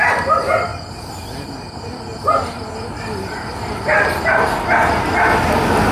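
A car climbing the hill toward and past, its engine and tyre noise growing louder through the second half. Under it runs a steady insect chirr, and there is a run of four short calls about two-thirds of the way through.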